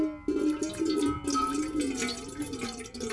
Sound effects > Objects / House appliances
pouring water in metal container
Pouring down a little water in an old metal kettle. Recorded with Zoom H2.
metal, container, pouring, few, water